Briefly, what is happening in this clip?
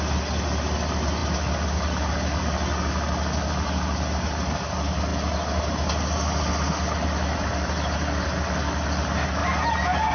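Steady low rumble.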